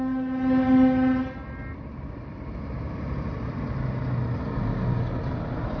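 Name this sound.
truck horn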